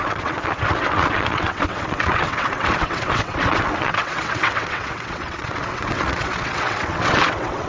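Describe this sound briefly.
Wind rushing and buffeting over a phone's microphone on a moving motorcycle, a loud, gusting rumble with crackles that rises and falls irregularly.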